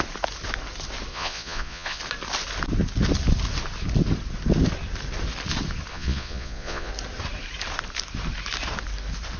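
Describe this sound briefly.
Footsteps crunching steadily along a dry sandy, grassy path.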